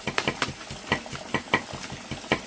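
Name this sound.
knife chopping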